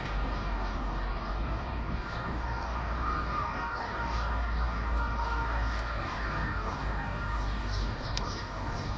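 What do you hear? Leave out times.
Outdoor city ambience: wind rumbling on the microphone over the steady noise of distant road traffic, with faint high chirps scattered throughout and a faint drawn-out tone in the background.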